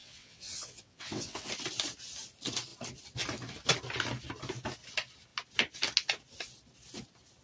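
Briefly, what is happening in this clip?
Paper rustling, with light taps and scrapes against a cardboard shipping box, as a packing slip is handled and put in the box.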